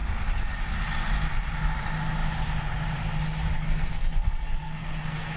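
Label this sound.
tractor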